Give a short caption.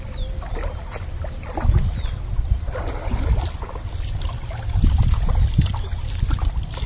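Shallow water sloshing and dripping as a wet cast net is gathered in by hand and a person wades through it.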